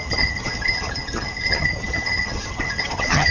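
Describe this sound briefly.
Small bells on hunting hounds' collars tinkling on and off as the dogs move about a dead wild boar, with a few light knocks and rustles among the stones.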